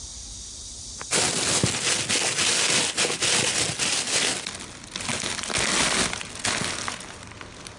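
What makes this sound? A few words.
plastic bag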